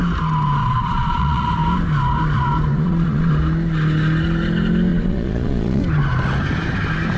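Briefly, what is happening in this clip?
Nissan S13's turbocharged SR20DET four-cylinder engine heard from inside the cabin, revving up and down repeatedly as the car drifts. The tyres squeal in three stretches.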